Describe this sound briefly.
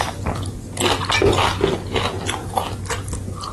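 Close-up eating sounds: a mouthful of rice, salted fish and sambal eaten by hand, chewed with soft crunches and wet clicks of the mouth.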